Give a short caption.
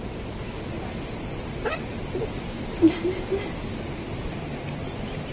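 Steady high-pitched insect chirring, like crickets.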